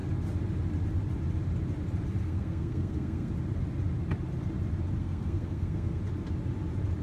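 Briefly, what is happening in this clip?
Cabin sound of a Boeing 777-300ER's GE90-115B engines at takeoff thrust during the takeoff roll.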